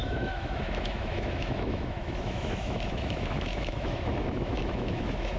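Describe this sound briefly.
Wind buffeting the microphone with a steady low rumble of rolling road noise, as from a camera moving at racing speed on a bicycle.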